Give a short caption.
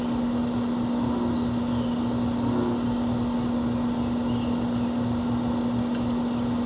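A steady low hum under outdoor background noise.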